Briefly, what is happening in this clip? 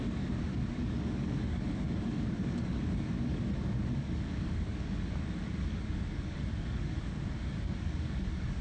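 Steady low cabin rumble of a Boeing 787-10 taxiing on the ground, its GEnx engines at idle.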